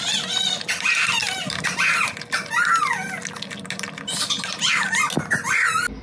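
Metal spoon squeaking and scraping against a glass bowl while stirring a thick spice paste, a run of short squeaks with sharp clicks of the spoon on the glass. The sound cuts off suddenly near the end.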